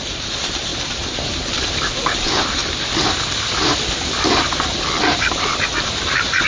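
Domestic ducks quacking now and then, with a quick run of short quacks near the end.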